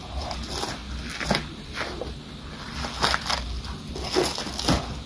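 Plastic bubble wrap being peeled off a freshly set transparent soap bar: faint, scattered crinkles and crackles.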